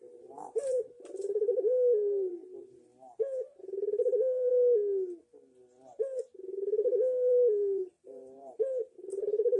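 A caged puter, a pale collared dove, cooing over and over. There are about four phrases a few seconds apart, each a short rising note followed by a long rolling coo that drops in pitch at the end.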